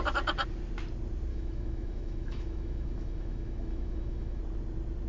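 A steady low hum, with a short burst of laughter right at the start.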